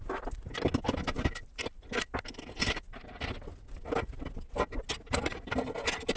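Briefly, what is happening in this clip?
Steel parts of a motorcycle frame jig being fitted together by hand: clamp plates, bolts and square steel tubing clinking, knocking and scraping at irregular moments.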